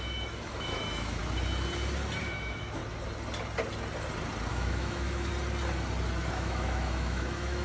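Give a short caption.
Forklift engine running with a steady low drone while its forks are lowered and tilted.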